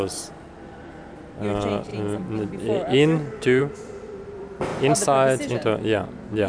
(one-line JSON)
{"title": "Columbus College of Arts & Design, walking two blocks south to get a sandwich - Old car dealership", "latitude": "39.96", "longitude": "-82.99", "altitude": "234", "timezone": "Europe/Berlin"}